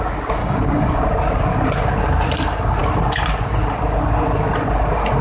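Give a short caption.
A person eating, faintly heard: soft, wet chewing with scattered small clicks and smacks of the mouth, irregularly spaced.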